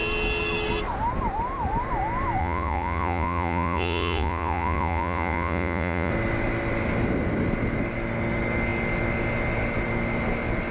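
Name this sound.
siren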